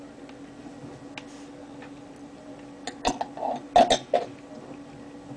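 Mouth sounds from a man tasting chilli paste: a cluster of short smacks and clicks with brief throaty noises, between about three and four and a half seconds in, over a faint steady hum.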